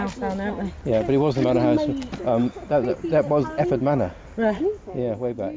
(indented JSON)
{
  "title": "Walk Three: Efford Manor House",
  "date": "2010-10-04 16:34:00",
  "latitude": "50.39",
  "longitude": "-4.11",
  "altitude": "72",
  "timezone": "Europe/London"
}